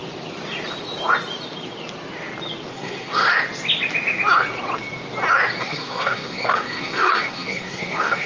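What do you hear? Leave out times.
A chorus of many short chirps and calls from several wetland animals, one after another.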